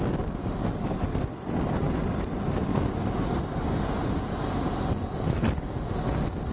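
Wind buffeting the microphone of a camera on a moving BMW R1200GS, over the steady low rumble of the bike and its tyres at road speed.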